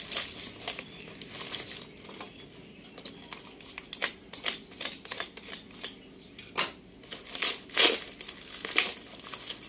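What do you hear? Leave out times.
Cardboard box and wrapping being pulled open and torn off an exhaust pipe by hand: irregular crinkling and tearing.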